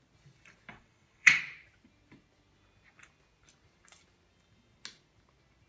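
Small scattered clicks and crackles of eating and handling food and a plastic squeeze bottle at a table, with one loud sharp snap about a second in.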